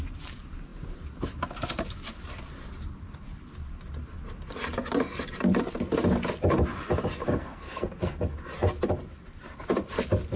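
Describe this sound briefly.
Hand tools clinking, knocking and scraping on a brake caliper as screwdrivers are levered between pad and rotor to push the caliper piston back into its bore. The knocks come irregularly.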